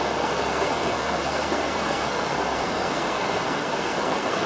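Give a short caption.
Shallow river rushing steadily over its rocky bed, an even, unbroken wash of water.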